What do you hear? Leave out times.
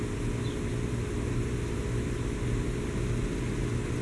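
Steady low hum with a faint even hiss: room tone, with no distinct sounds.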